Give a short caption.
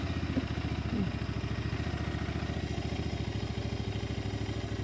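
Bajaj Pulsar NS200 motorcycle's single-cylinder engine running steadily at an even pulse.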